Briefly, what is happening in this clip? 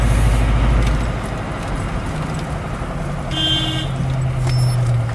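Engine and road noise heard inside a vehicle's cabin while driving, the engine's drone swelling and easing several times with the throttle.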